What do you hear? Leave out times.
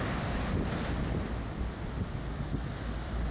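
Rough sea surf breaking and rushing onto the shore, with wind buffeting the microphone as a low rumble.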